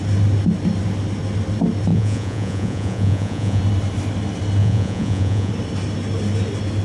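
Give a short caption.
Steady low hum of a drinks display fridge running.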